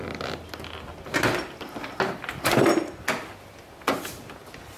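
Plastic rear door trim panel of a Toyota Landcruiser 200 Series knocking and scraping against the door as it is lifted off, with a handful of sharp clacks, the loudest about halfway through.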